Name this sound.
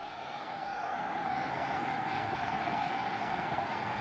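torch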